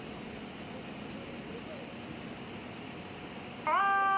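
Steady city street and traffic noise, then about four seconds in a fire engine's air horn starts a loud, steady blast. The blast rises briefly into pitch and holds one chord-like tone.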